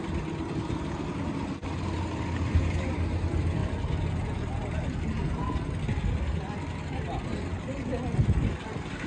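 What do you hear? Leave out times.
Outdoor street ambience heard from a moving bicycle: people talking and a motor vehicle engine running, with a continuous low rumble that swells and fades.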